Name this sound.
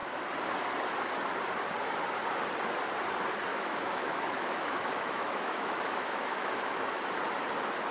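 stream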